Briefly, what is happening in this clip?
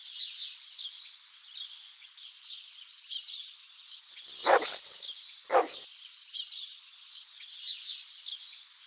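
Songbirds chirping steadily over light outdoor ambience.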